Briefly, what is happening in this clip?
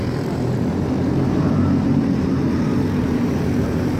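Engines of several microstock cars (small winged sprint-type race cars) running together on a dirt oval, a loud, steady engine sound without clear rises or falls.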